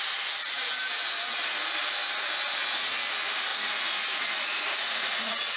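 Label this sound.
angle grinder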